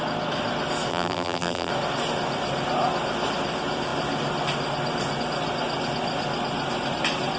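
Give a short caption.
Road-work vehicle's engine running steadily, a low even hum.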